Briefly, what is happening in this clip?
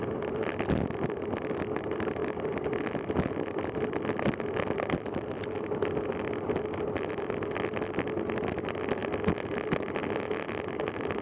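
Road bicycle riding at about 20 mph: a steady rush of wind and tyre noise with a constant hum, and many small knocks and rattles from road bumps shaking the bike-mounted camera.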